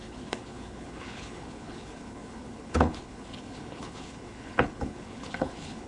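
Cards being handled on a tabletop: a few light taps and knocks, the loudest a thump about three seconds in, then a quick run of taps near the end.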